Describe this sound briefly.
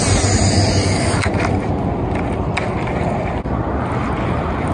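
Steady wind rumble on the microphone with light handling noise, broken by three sharp clicks.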